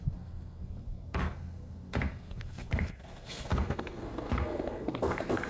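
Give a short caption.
Skateboard wheels rolling on concrete with a low rumble.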